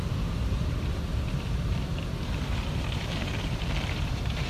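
Automatic car wash spray arch jetting water and foam onto the car, heard from inside the cabin: spray hissing and pattering on the windshield over a steady low rumble, the hiss growing louder about one and a half seconds in.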